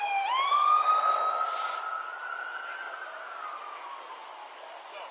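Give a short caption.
Police siren wailing, its pitch rising and falling slowly.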